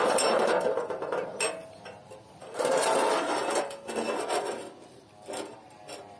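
Steel pipe sections scraping and clinking on a steel plate as they are handled, set down and butted end to end, with a faint metallic ring between the strokes. The two loudest scrapes come first and about two and a half seconds in, then a few lighter knocks near the end.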